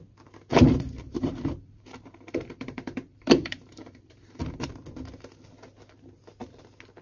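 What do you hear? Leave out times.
Knife blade scraping old crumbly cork filler out of a welted shoe's sole cavity, in irregular short strokes, a few of them sharper and louder than the rest.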